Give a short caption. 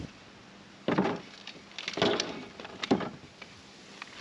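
Boiled marron, corn cobs and potatoes tipped out of a perforated stainless-steel strainer basket onto a table, about five separate thuds and clatters.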